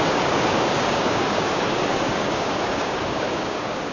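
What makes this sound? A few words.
stream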